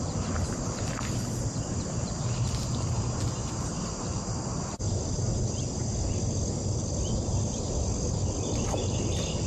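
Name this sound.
insects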